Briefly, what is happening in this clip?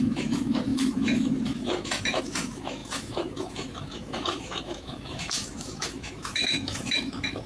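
Close-up chewing and smacking of a mouthful of fried rice and chicken curry eaten by hand: a run of soft, wet mouth clicks.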